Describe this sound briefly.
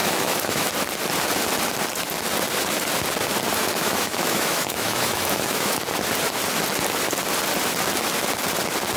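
Steady rain falling.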